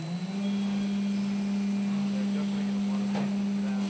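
A CNC milling machine's end mill cutting aluminium under coolant, giving a steady low hum whose pitch climbs over the first half second as the cut settles in, then holds.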